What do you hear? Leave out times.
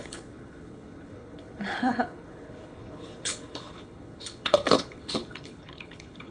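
Frozen birch-water ice cubes knocked out of an ice cube tray and clattering into a glass bowl.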